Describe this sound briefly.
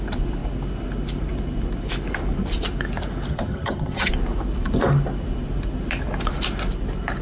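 Scattered small metallic clicks and ticks of a screwdriver working the screws of an aluminium RC wheel's beadlock ring, snugging them down.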